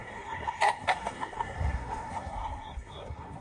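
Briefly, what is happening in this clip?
Gamefowl roosters crowing and chickens clucking in wire cages.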